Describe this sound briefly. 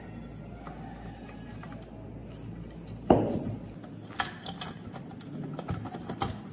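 A rusty mini air blower being taken apart by hand on a wooden workbench.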